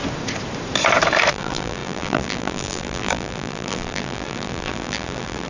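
Light handling noises from a flux syringe and a small circuit board on a work mat: a short clatter of small clicks about half a second in and a single sharp click near the middle, over a steady faint hiss.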